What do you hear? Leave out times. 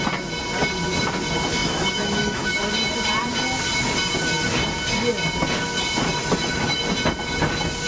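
Pennsylvania Railroad 0-6-0 steam locomotive running.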